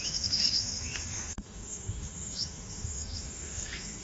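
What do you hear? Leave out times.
A high, rapidly pulsing chorus of insects trilling throughout.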